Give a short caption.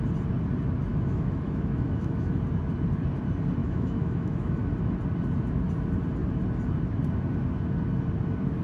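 Steady jet-engine and airflow rumble heard inside the cabin of a Boeing 737-800 with CFM56-7B turbofans, deep and even.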